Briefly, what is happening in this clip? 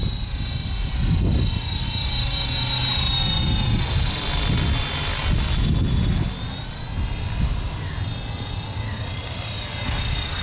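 Twister Storm RC helicopter in flight: the high whine of its motor and rotor, its pitch rising and falling as the helicopter swings past and away.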